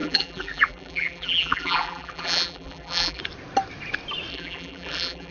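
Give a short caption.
Chickens clucking in short calls, in clusters, over the clicks of chopsticks on a porcelain rice bowl and chewing.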